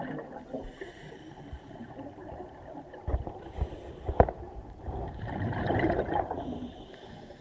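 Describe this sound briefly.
Muffled underwater noise picked up through a diving camera.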